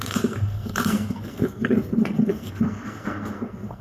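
Irregular light plastic clicks and ticks from a four-pole Speakon speaker cable connector as its housing is screwed tight by hand, with a sharper click about a second in.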